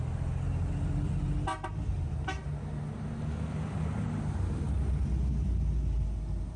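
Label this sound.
car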